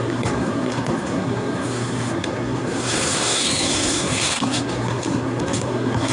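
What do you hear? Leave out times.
Countersink bit scraping into a guitar body's finish around a screw hole, cutting a small bevel so the finish won't crack.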